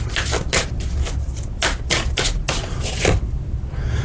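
A deck of tarot cards being shuffled by hand: a string of sharp, irregular card snaps that stops a little after three seconds in.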